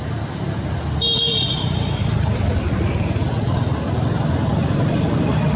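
Motorbike and scooter traffic passing on the road, engines running steadily, getting louder about a second in, when a short high-pitched horn toot sounds.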